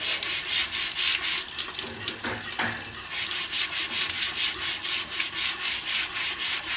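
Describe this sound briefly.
A stiff plastic-bristled brush scrubbing a rusty fluted metal roller under running water, rapid scratchy strokes over the splash of water onto a steel grating.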